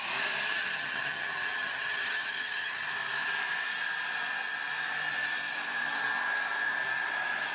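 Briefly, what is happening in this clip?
Heavy super stock pulling tractor's engine at full throttle, dragging the weight sled.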